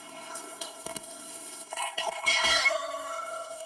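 A slotted steel spatula knocks against the metal tawa while turning frying kababs: a few light clicks, then a cluster of clinks about one and a half seconds in that leave a metallic ring lasting about a second and a half. Faint sizzling of the frying runs underneath.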